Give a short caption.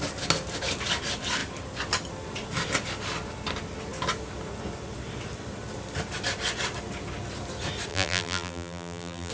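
Kitchen knife cutting raw pork on a plastic cutting board: repeated, irregular sawing strokes through the meat.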